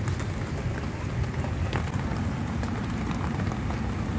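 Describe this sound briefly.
Steady patter of rain, an even hiss full of small ticks.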